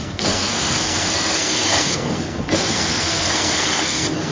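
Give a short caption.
Carpet extraction wand running on carpet: a steady rushing hiss of spray and suction.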